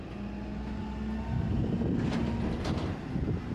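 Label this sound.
garbage truck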